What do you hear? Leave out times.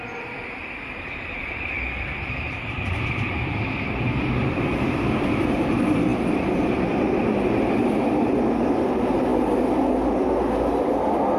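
SkyTrain train running alongside the platform.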